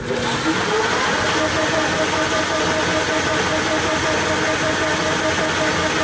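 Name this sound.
lathe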